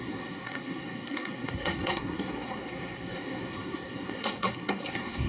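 Hard round anardana goli digestive tablets tipped from a jar, clicking as they drop onto a plate. Two sharp clicks come about two seconds in and three more about four and a half seconds in, each with a brief ring.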